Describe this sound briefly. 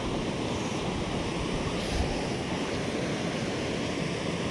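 Steady rush of water from a low rock cascade pouring into a river pool, with a couple of faint ticks.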